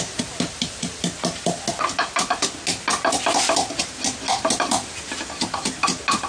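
Wooden pestle pounding in a wooden mortar: quick repeated knocks, about five a second, crushing ingredients into a paste.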